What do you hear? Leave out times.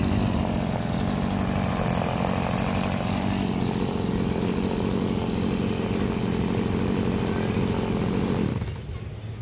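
Stihl two-stroke chainsaw engine running steadily.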